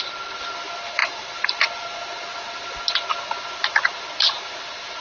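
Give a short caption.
Computer keyboard being typed on.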